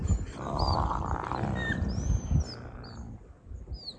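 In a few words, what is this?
wolf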